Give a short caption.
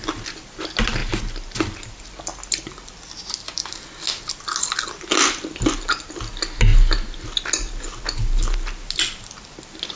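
A person chewing and biting bacon and fried mushrooms.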